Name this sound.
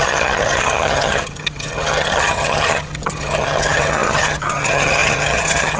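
fishing reel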